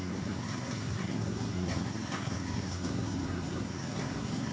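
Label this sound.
small engine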